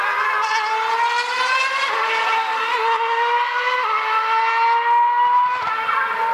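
2013 Formula One car's 2.4-litre V8 engine at high revs on track. Its pitch climbs slowly, with a sharp drop about three and a half seconds in and another about five and a half seconds in.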